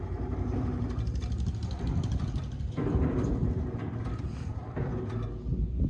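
A large engine running steadily with an even low pulse, with a few short high squeaks and a sharp knock near the end.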